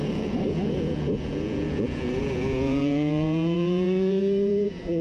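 Simson two-stroke moped engines revving unevenly, then one engine accelerating with its pitch rising steadily for about two seconds before a brief dip at a gear change and pulling on again.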